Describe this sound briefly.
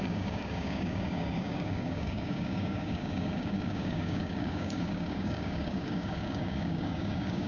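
A steady, unbroken roar from a hose-fed metal pipe blowing into the burning wood of a fire pit.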